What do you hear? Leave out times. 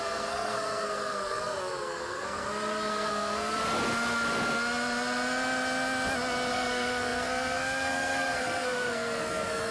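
FPV quadcopter's electric motors and propellers whining, the pitch rising and falling with the throttle.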